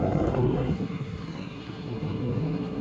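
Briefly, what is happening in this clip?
Riding on a motorcycle: wind buffets the microphone over the running engine.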